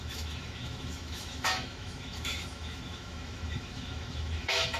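Kitchen handling noises: two sharp clacks about three seconds apart, the second one louder, over a low steady hum.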